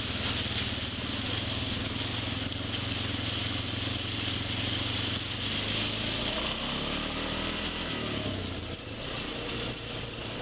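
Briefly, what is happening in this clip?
ATV engine running steadily under riding, with a constant hiss of wind and trail noise.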